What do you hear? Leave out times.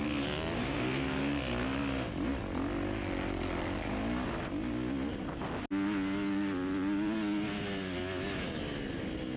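Off-road motorcycle engine revving hard, its pitch climbing and dropping again and again as the rider works the throttle and gears.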